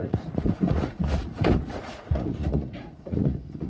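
A person laughing, with a sharp bump about one and a half seconds in, the loudest sound here.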